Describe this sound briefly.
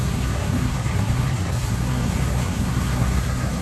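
Fire apparatus diesel engine running at a steady speed on the fireground, under a hiss of noise.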